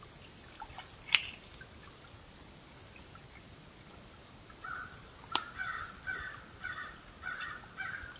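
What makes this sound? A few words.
crow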